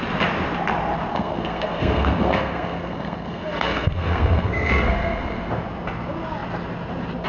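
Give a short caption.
Ice hockey play: sticks and puck clattering and skates scraping the ice.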